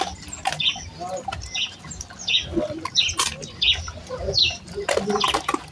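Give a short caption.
A pack of German Shepherds eating off the ground together: irregular clicks and crunches of chewing, with faint chirps.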